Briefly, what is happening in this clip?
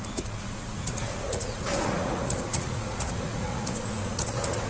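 Typing on a computer keyboard: keystrokes clicking in short irregular runs, over a steady low hum.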